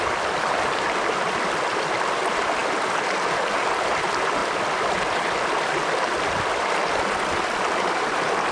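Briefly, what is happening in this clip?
Steady rushing of flowing water, an even unbroken hiss with no pauses.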